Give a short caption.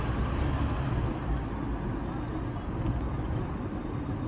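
Hong Kong double-decker electric tram running along its rails.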